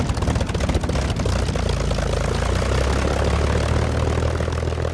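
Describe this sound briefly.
Propeller aircraft's piston engine coughing unevenly as it starts.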